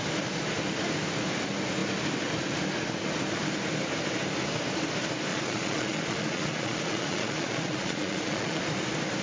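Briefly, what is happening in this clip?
Stainless steel rotary drum ginger washing machine running: water jets spraying inside the turning drum and water pouring out into the trough, over a steady low machine hum.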